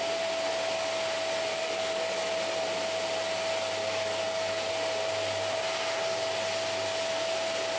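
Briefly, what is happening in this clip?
Vacuum cleaner running steadily over carpet: a constant motor whine over rushing air.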